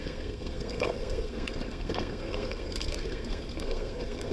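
Mountain bike rolling down a dirt singletrack: tyres crunching over dirt and small stones, with scattered clicks and rattles from the bike over a steady low rumble.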